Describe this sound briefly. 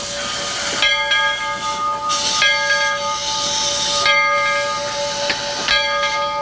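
A replica early B&O steam locomotive pulling open coaches slowly past. Steam hisses in repeated surges, with many sharp clicks and clanks from the wheels and running gear, over a steady high-pitched ringing tone.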